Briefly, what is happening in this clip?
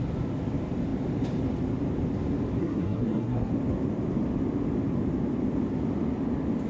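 Escalator running, a steady low rumble from its moving steps and machinery, mixed with the hum of the station around it.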